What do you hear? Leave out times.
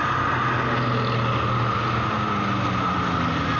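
Wind rush and motorcycle engine noise from a camera riding on a moving motorcycle at road speed, with a steady high tone throughout.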